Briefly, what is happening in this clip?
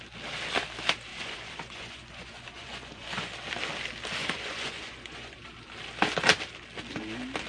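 Bubble-padded plastic courier mailer being cut open with scissors and pulled apart: steady crinkling and crackling of plastic with scattered sharp clicks.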